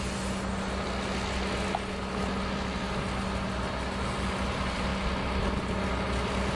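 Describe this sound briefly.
Diesel locomotive engine rumbling steadily as it approaches.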